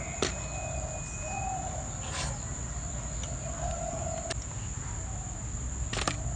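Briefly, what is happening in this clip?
Birds calling: one repeats a short, mid-pitched call over and over, and a higher twitter comes in briefly, over a steady high insect-like whine. Sharp clicks and knocks now and then come from a melon being peeled and cut against a fixed blade.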